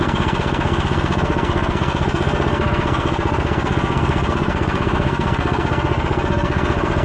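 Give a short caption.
Motor Sich motorbike engine running at a steady, even speed, with no revving up or down.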